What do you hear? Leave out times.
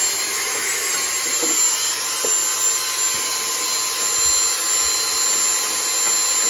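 Dyson handheld stick vacuum running steadily with a high motor whine, its wand sucking dust from a fridge's condenser coil. A few light knocks as the nozzle bumps the coil.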